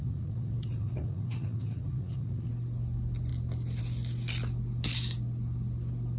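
Cardboard product tag being handled and turned over on a wooden table: a few short papery rustles, then a denser run of rustles and scrapes, loudest around four to five seconds in. A steady low hum runs underneath.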